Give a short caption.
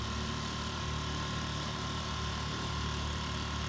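A small dinghy's outboard motor running steadily under way, with hiss from water and wind.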